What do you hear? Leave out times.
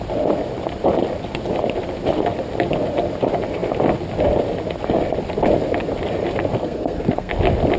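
Mountain bike rolling along a gravel double-track: a steady rumble of tyres on loose gravel, with frequent short clicks and knocks from stones and the rattling bike.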